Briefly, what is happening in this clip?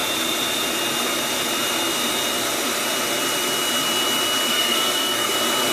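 Electric food processor running steadily, chopping tomatoes and onion into salsa, with a high motor whine over the whir of the blade.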